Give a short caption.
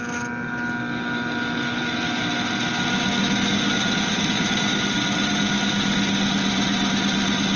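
Crankshaft balancing machine spinning a 454 big-block Chevy crankshaft fitted with bob weights.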